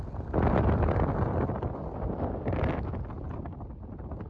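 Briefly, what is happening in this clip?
Gusty wind buffeting the microphone.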